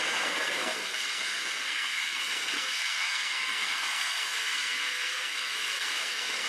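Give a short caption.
Container wagons of a long intermodal freight train rolling past: a steady noise of steel wheels on rail, with a few heavier thuds as wheelsets go by.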